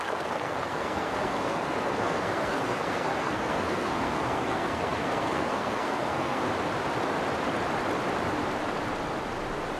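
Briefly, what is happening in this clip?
Rushing water of a mountain stream.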